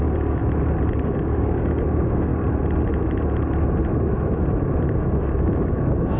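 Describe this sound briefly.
ATV engine running steadily under way on a dirt trail, heard from on board the machine.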